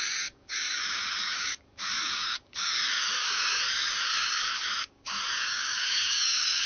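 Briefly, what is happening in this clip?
Aerosol spray adhesive hissing from the can in repeated short bursts onto fabric.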